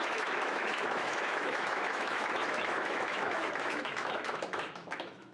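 Applause from many hands clapping at once, steady, then thinning out and dying away near the end.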